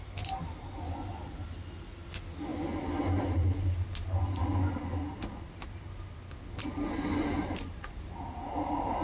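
Hook pick working the pin stack of an all-brass pin-tumbler padlock held under heavy tension: faint scraping with about nine small sharp clicks at irregular intervals as the pins are lifted and released.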